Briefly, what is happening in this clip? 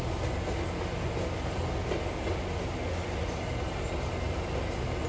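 Motorized rail speeder running along the track, heard from inside its cab: a steady low engine drone mixed with wheel and rail noise.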